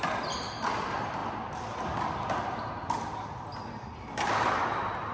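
Handball rally in an echoing indoor court: a rubber handball smacks sharply off the wall and floor several times, with brief sneaker squeaks about half a second in. A louder, longer echoing burst of noise comes about four and a half seconds in.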